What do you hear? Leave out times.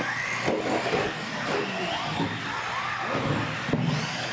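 Small radio-controlled cars racing, their electric motors whining and gliding up and down in pitch as they speed up and brake, with a few sharp knocks.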